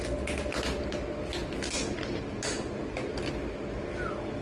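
Plastic protective film being peeled off a new smartphone, a quick run of sharp crackles and clicks that stops after about three and a half seconds.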